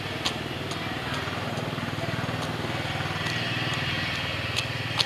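A small engine running steadily with a low, fast-pulsing hum, and a few sharp clicks.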